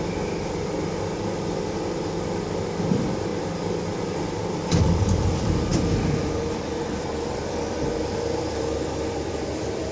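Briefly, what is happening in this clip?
Moscow monorail train's rubber-tyred running gear rumbling as the train slows to a stop along the platform.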